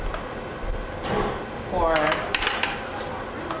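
A spoon scraping and clicking against a metal roasting pan as the pan juices are stirred into gravy, with a run of sharp clicks in the second half.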